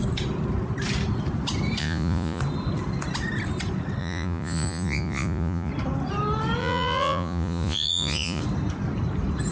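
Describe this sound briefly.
Short high chirps and calls from a mixed flock of rainbow lorikeets, sulphur-crested cockatoos, an Australian magpie and a hen feeding on the ground, with scattered light clicks.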